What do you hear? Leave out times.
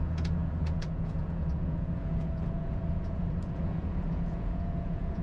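Volvo FH 540 truck's six-cylinder diesel engine and road noise, a steady low drone while cruising at constant speed.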